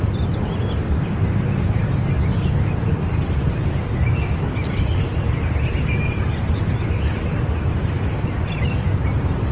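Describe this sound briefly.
Outdoor ambience.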